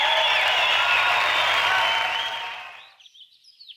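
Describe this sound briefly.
Sitcom laugh track.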